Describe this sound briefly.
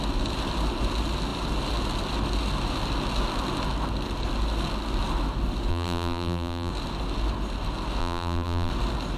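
Steady road and wind noise of a car driving at speed in strong typhoon winds, with a constant deep rumble.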